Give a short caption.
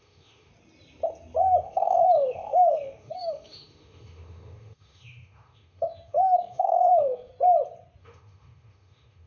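Spotted dove cooing.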